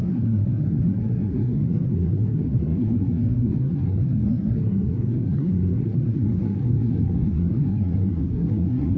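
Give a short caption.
Airliner cabin noise during the rollout after landing: a loud, steady, low rumble of the plane rolling along the runway, heard from inside the cabin.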